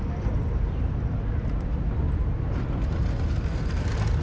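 Steady low mechanical rumble, with a few faint clicks in the second half.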